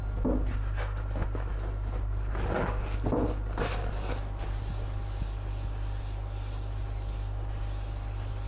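A non-stick frying pan clunking a few times as it is handled and set down on a glass induction hob, the loudest knock about three seconds in, then soft rubbing as the pan is wiped out by hand, over a low steady hum.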